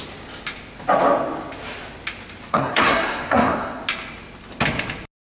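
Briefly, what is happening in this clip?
Plastic sampling module of a VESDA-E smoke detector being slid back into its housing.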